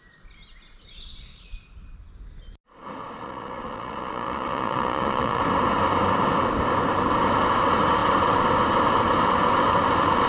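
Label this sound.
hatchet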